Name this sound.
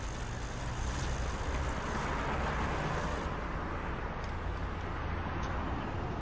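traffic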